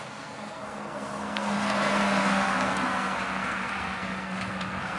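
Flatbed crane truck driving past on the road, its engine drone and tyre noise swelling to a peak about two seconds in and then easing slightly.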